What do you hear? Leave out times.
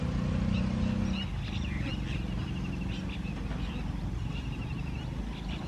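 Express passenger train's coaches rumbling on the rails as the train moves away.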